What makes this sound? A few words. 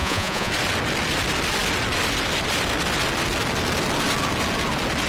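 roller coaster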